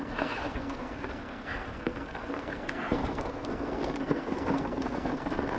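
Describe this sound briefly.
Mountain bike riding over a loose, rocky trail: tyres crunching on stones and gravel and the bike rattling over the rough ground, as a steady rushing noise with many small knocks and clicks.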